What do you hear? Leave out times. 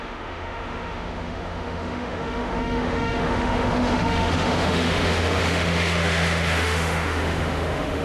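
A diesel locomotive hauling a railhead treatment train approaches and passes close by. Its engine drone builds, and at the loudest point the tank wagons roll past with a rushing hiss from the high-pressure water jets spraying the rails.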